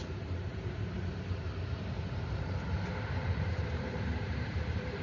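Low, steady rumbling drone of an ominous suspense soundtrack, with faint held tones above it, slowly growing louder.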